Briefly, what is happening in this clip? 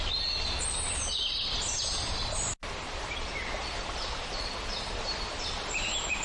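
Caged canaries and finches calling: scattered short, high chirps over a steady background hiss and low hum.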